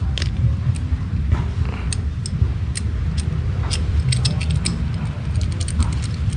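Small metal parts of an alloy highway foot peg clicking and clinking as they are handled and fitted together by hand: a bolt, nut and washers tapping against each other in quick, irregular clicks. A steady low rumble runs underneath.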